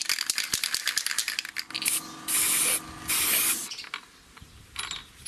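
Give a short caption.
Aerosol spray-paint can: a run of rattling clicks.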